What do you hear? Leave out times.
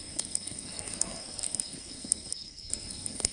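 Wood fire crackling, with irregular sharp pops and snaps, over a steady high-pitched hum.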